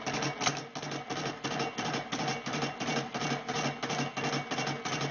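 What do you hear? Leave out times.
Mini metal lathe turning the outer rim of a half-inch mild steel faceplate with a carbide insert tool.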